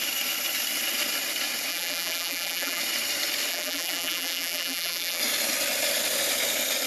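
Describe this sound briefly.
Electric plate-type corn mill running steadily, its motor turning two grinding plates that crush dry corn into coarse cornmeal. A constant, even grinding noise with a steady motor hum.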